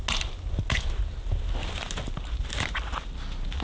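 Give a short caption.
Hatchet chopping into a small dead spruce trunk.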